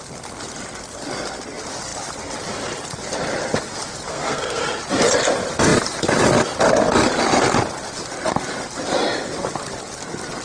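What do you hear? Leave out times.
Wind buffeting the microphone in a storm of wet snow.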